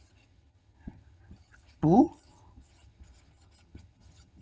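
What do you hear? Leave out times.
Felt-tip marker writing words on a white board, in short irregular strokes.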